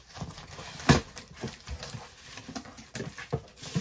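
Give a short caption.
Cardboard box and packaging being opened and handled: rustling and scraping with many sharp knocks.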